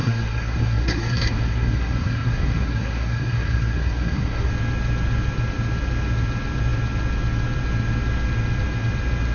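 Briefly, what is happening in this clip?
An opened hard drive running with its platter spinning: a steady low hum with a faint steady whine, and an occasional click, as the read head keeps retrying and gets stuck on fingerprint smudges on the platter, unable to read anything.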